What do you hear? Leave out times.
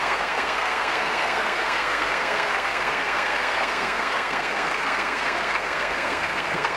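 Large theatre audience applauding steadily.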